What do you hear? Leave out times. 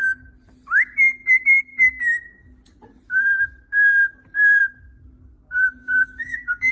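Cockatiel whistling a tune: clear whistled phrases of a few notes each, some gliding upward, repeated again and again with short pauses between them.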